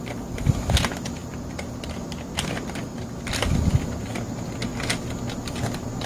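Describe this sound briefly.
Plastic clicking and clacking of a Pyrastar twisty puzzle as its pieces are turned by hand, in an irregular patter.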